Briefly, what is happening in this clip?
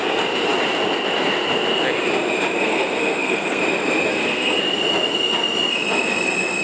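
A stainless-steel New York City subway train running into the station alongside the platform, a loud, steady rumble of wheels on rail.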